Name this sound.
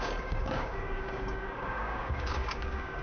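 siren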